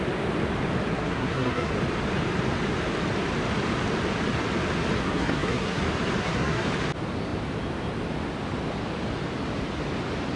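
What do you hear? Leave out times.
Fast-flowing river rushing over rocks and boulders in a steady, loud wash of water noise.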